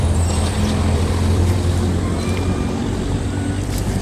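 Steady low hum of an engine running, easing off and dropping lower near the end, with a few faint short high squeaks about halfway through.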